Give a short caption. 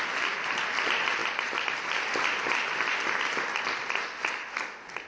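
Audience applauding.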